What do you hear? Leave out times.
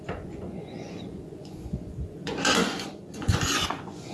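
Hard plastic handheld anemometer and a measuring stick being handled and slid across a desk: light clicks and rubs.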